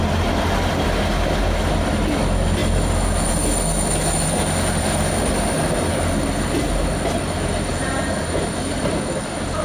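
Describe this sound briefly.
Diesel multiple-unit trains running through a station: a steady low engine and wheel rumble throughout.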